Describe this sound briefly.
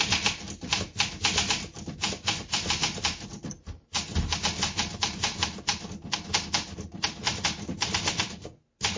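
Rapid typing on a 1963 Olympia SM7 manual portable typewriter: a quick run of typebar strikes against the platen.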